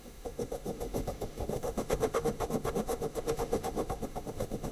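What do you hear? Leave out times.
Steel etching needle scratching quick, repeated hatching strokes into a milk-carton printing plate, pressed in to dent the carton so it will hold ink.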